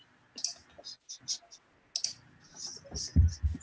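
Light clicks from a computer keyboard and mouse, about a dozen scattered irregularly, picked up by a laptop microphone on a video call while a screen share is being started. A few low, muffled knocks come near the end.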